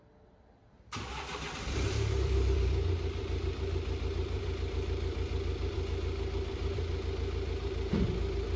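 Freshly rebuilt BMW N47 four-cylinder diesel engine starting for the first time: it cranks about half a second in, catches almost at once, runs up loudly for about a second, then settles into a steady idle.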